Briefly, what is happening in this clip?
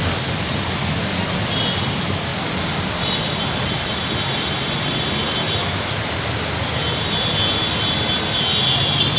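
Steady traffic noise from a busy city avenue, with vehicle engines running and passing.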